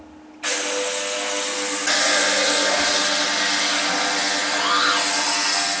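Skymen ultrasonic cleaner switched on about half a second in: a sudden steady buzzing hiss of the transducers cavitating the cleaning bath, which steps up in level about a second later and then holds.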